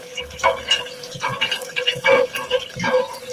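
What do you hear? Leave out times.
Water from a hand pump pouring and splashing into a plastic bucket, in two long spells with patchier splashing between.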